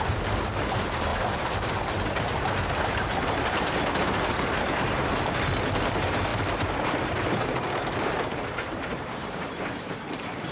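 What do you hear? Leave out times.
Horses whinnying.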